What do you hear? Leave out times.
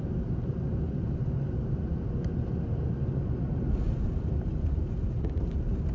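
Airbus A330-300 cabin noise on short final: a steady low rumble of engines and airflow.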